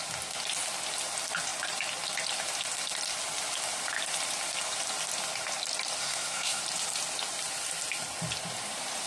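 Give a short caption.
Batter-coated lotus stem strips deep-frying in hot mustard oil.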